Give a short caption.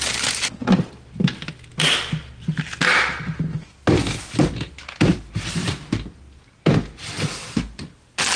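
Dry cereal pouring into plastic storage containers: long, steady rattling rushes of pieces pouring in, with pauses between pours filled with separate clicks and knocks of the containers and lids being handled.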